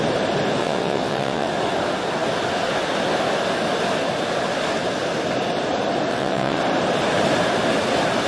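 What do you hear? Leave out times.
Ocean surf.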